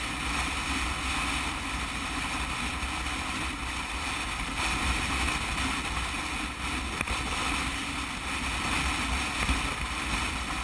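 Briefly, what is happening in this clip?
Sport motorcycle cruising at a steady speed: wind rushing and buffeting over the camera microphone, with the engine's drone and tyre noise underneath.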